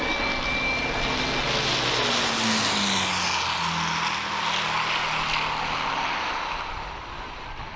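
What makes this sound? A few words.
propeller aircraft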